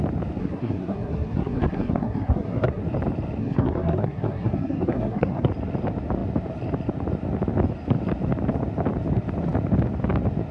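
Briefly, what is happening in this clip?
Wind rushing over the microphone at the open window of a moving railway coach, over the steady running noise of the coach's wheels on the track, with scattered light clicks.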